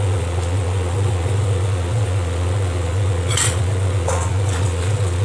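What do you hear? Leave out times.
A steady low hum throughout.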